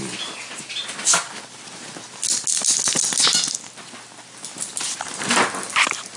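Two poodles play-fighting on a bed: scuffling and rustling of fur and bedding, with a quick run of sharp clicks about halfway through.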